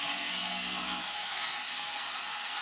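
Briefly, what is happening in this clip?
Corded circular saw cutting lengthwise along a large PVC pipe, the blade running steadily through the plastic.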